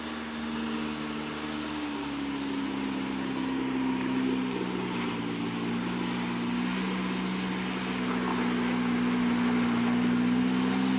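Lifted Toyota pickup's engine running at low revs as the truck crawls over rocks, its pitch rising and falling gently with the throttle.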